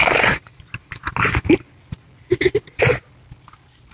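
A small dog making short noises through its nose and throat over its bone: one loud burst in the first half-second, then several brief, quieter ones.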